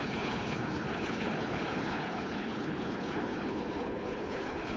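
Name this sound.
aircraft engine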